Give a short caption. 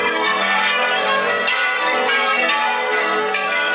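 Several electrically swung church bells from a five-bell concerto tuned in A ring together in a full peal. Their strokes come thick and overlapping, keeping up a continuous ringing.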